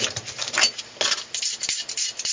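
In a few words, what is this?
tile tools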